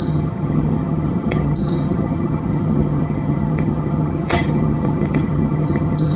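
A multimeter in diode-test mode gives three short, high beeps as its probes touch the pins of a new bridge rectifier. A single sharp click comes about four seconds in. The display reads about 0.53 V forward and OL in reverse, the sign of healthy junctions with no short.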